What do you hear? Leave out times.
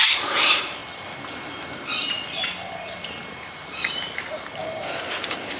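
Birds calling.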